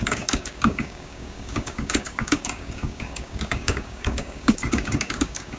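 Typing on a computer keyboard: an uneven run of key clicks, several a second.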